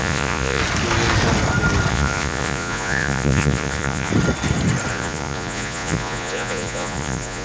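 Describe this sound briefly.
Steady road and wind noise from riding with a group of bicycles, with faint voices of other riders.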